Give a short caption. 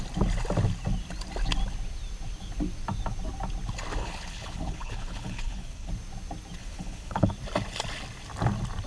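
Hooked redfish splashing and thrashing at the side of a plastic fishing kayak, with irregular knocks and clicks on the hull and a low wind rumble on the microphone.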